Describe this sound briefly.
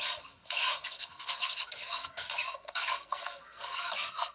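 Wooden spatula stirring fried pork pieces around a wok, a quick, uneven run of scrapes against the pan as the meat is tossed to coat in melted salted egg yolk.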